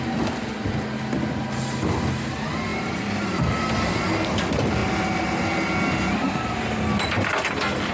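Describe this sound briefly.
Dennis split-body recycling bin lorry's diesel engine running steadily, with the rear bin lift working through its cycles and several loud clatters as plastic wheelie bins bang against the lift and hopper while they are tipped.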